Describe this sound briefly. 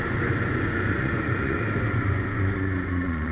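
Motorcycle engine under way.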